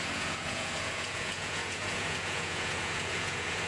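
Rice transplanter running: its small engine hums steadily and its planting arms cycle, under an even mechanical hiss.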